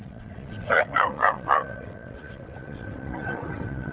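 Puppies barking: a quick run of four barks about a second in.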